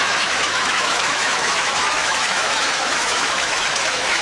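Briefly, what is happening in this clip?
Audience laughing and applauding, a dense, steady wash of clapping in response to a comedy punchline.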